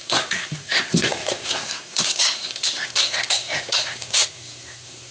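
Golden retriever puppy panting in short, quick breaths with a few small whimpering sounds, about two or three a second, stopping about four and a half seconds in.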